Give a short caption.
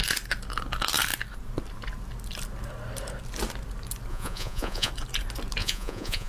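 Close-miked crunching, cracking and chewing as boiled crayfish are peeled and eaten: their shells snap and crackle under the fingers and teeth.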